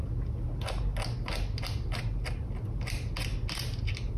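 About a dozen faint, irregularly spaced small clicks and taps of metal cable lugs and wires being handled on battery cell terminals.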